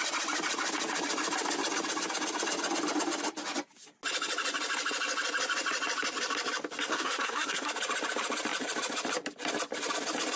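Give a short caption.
A hand frame saw cutting through a plywood sheet.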